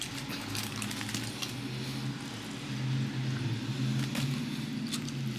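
A steady low hum, with small clicks and rustles as a taco is handled and eaten, and two sharper crackles about four and a half seconds in and near the end.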